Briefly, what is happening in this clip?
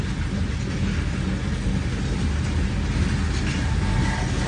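Freight cars of a long CSX train rolling past a grade crossing, heard from inside a car: a steady low rumble of wheels on rail with frequent clicks from the wheels and couplings.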